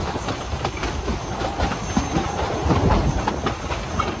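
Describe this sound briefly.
East Broad Top No. 16 steam train running along the track: steady rumble and clatter of wheels on rail, with some steam hiss.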